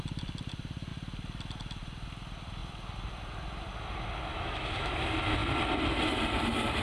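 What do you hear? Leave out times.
Indian Railways WAP-4 electric locomotive and its passenger coaches passing at speed over a bridge.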